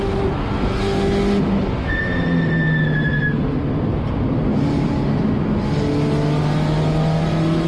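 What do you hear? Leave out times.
Race car engine running hard on track.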